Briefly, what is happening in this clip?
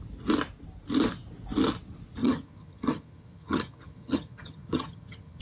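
A person chewing crunchy food close to the microphone.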